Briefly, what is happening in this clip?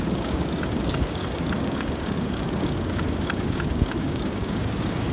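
Steady wind noise on the microphone, with scattered light clicks from a fishing reel as the line is cranked in.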